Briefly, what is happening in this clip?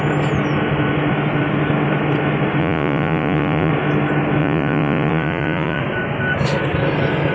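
Excavator's diesel engine running steadily close by, a constant low drone.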